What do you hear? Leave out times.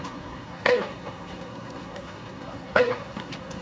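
Marching-band drum tapping a steady marching beat.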